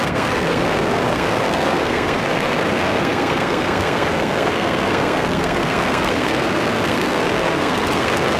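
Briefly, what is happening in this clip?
Microlight trike's engine running steadily in flight, mixed with wind rushing over the microphone; very loud and unchanging throughout.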